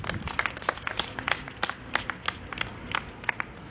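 A small group clapping their hands, the claps scattered and uneven, about five a second.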